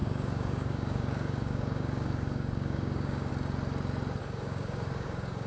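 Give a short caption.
Royal Enfield Classic 350 single-cylinder engine running steadily under way through a Hitchcock's de-cat exhaust pipe.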